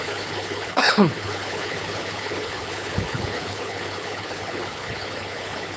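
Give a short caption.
Steady background hum and hiss.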